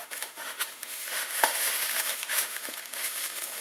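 Cardboard box flaps being pulled open and plastic packing wrap crinkling under a hand, with a sharp snap about one and a half seconds in.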